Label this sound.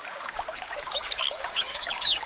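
water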